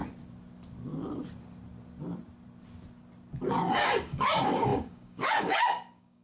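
A Weimaraner and a German Shorthaired Pointer puppy play-fighting, growling and barking: a few faint growls in the first half, then three loud bursts of growling barks from about three and a half seconds in, cutting off abruptly near the end.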